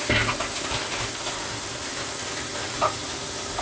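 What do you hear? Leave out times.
Kitchen tap running steadily into the sink, a constant hiss, with a couple of light knocks of items being handled in the sink.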